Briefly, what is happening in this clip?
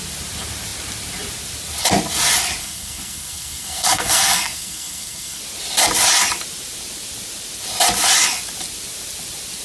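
Kitchen knife slicing through a raw apple half on a plastic cutting board.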